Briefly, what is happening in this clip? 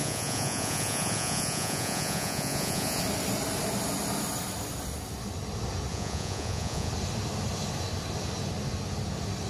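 Boeing 737 twin-jet's turbofan engines running as it taxis.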